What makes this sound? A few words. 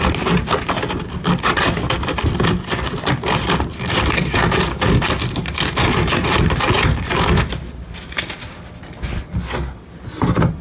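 sandpaper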